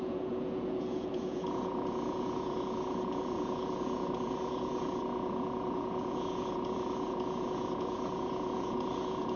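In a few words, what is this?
airbrush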